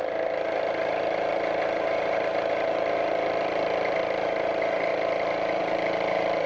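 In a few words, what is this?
jigsaw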